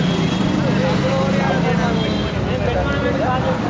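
Several people talking at once, overlapping and indistinct, over a low steady engine hum from road traffic that drops away about halfway through.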